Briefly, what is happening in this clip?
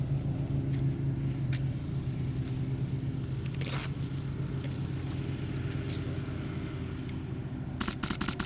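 Airsoft rifle firing on full auto.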